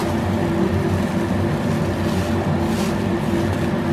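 A steady low hum and hiss, with a few faint soft rushes of sodium hydroxide flakes poured into water in a plastic bucket.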